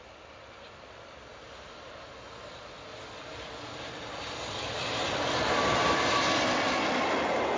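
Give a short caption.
A long JR Freight container train hauled by an EF210 electric locomotive passing at speed.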